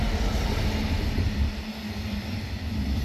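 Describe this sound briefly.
A train running close by: a loud, steady low rumble of wheels on the track that swells and eases repeatedly.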